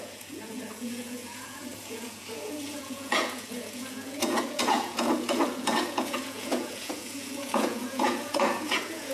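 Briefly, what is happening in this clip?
Noodles sizzling in a frying pan while being stirred, with a utensil knocking and scraping against the pan.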